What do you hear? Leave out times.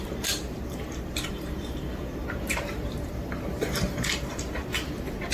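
Mouth sounds of chewing tteokbokki rice cakes, with scattered sharp clicks of wooden chopsticks and a plastic spoon against the takeout tray.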